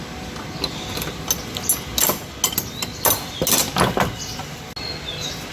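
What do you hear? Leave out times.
A metal barrel bolt and padlock on a wooden door being worked.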